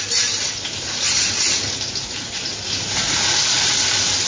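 Crushed garlic and slit green chillies frying in hot oil in a steel kadhai: a few sharp clinks at first, then a steady sizzle that builds from about halfway through as they are stirred.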